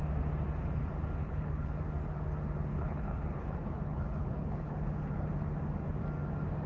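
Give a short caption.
Norfolk Southern GP38-3 diesel-electric locomotive running with a steady low engine hum.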